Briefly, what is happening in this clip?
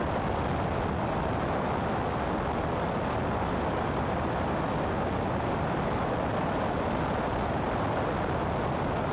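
Single-engine light airplane in cruise.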